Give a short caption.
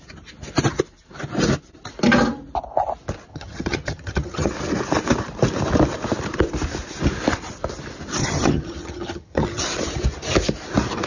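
Cardboard shipping box being handled and opened by hand: an irregular run of scrapes, rustles and light knocks as the box is turned and its flaps are pulled open.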